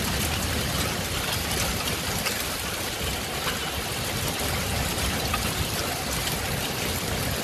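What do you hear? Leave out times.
Heavy rain falling steadily, with a few sharp ticks of drops striking hard surfaces.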